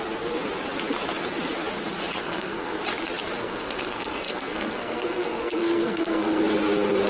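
Crisp rustling and crinkling of a small square of origami paper being creased and folded by hand, with a few sharp crackles, the loudest about two and a half seconds in. A faint low wavering tone sits underneath, strongest near the end.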